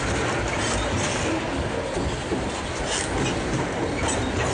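Covered hopper cars of a freight train rolling past at close range: a loud, steady rumble of steel wheels on the rails with irregular clanks.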